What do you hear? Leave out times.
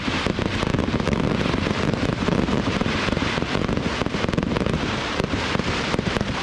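Aerial firework shells bursting in a rapid, continuous barrage, the bangs overlapping into dense crackling with no pause.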